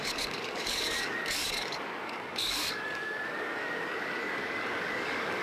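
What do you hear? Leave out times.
Electric motor and propeller of an EasyStar RC model plane running with a steady high whine, picked up by the plane's own onboard camera.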